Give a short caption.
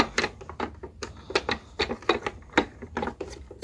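A hammer tapping lightly and irregularly, about a dozen small knocks, on the plastic wheel-height adjuster of a Dirt Devil Dynamite Plus vacuum, trying to knock it back into place.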